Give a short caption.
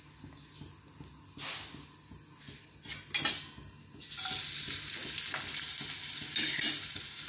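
Chopped garlic sizzling in hot oil in a non-stick wok.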